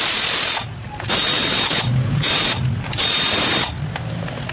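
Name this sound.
air ratchet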